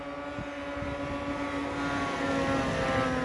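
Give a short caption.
Snowmobile engine running at steady high revs, growing louder as the sled approaches.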